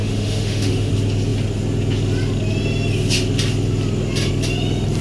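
A steady low hum runs throughout, with a few faint, short high-pitched sounds about two and a half and four and a half seconds in.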